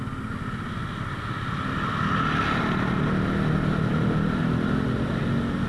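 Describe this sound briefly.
Motorcycle engine and surrounding street traffic heard from a moving motorcycle in dense traffic.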